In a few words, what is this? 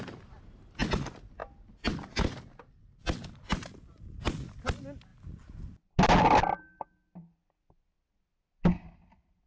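shotgun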